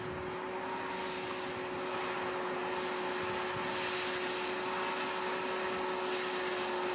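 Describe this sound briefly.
John Deere 7260R tractor's six-cylinder diesel engine running steadily under load while pulling a seven-furrow plough through the soil.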